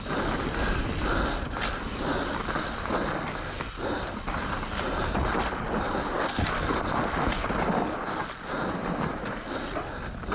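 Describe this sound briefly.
Mountain bike ridden fast down a dirt trail: tyres rolling and skittering over packed dirt and loose stones, with the bike rattling and clicking over the bumps.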